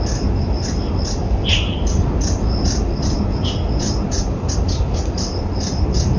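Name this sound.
birds and insects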